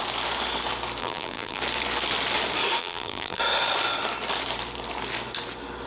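Plastic seafood-boil bags crinkling and rustling as gloved hands dig through king crab legs and shells, with a louder rustle about two and a half seconds in and a few sharp snaps near the end.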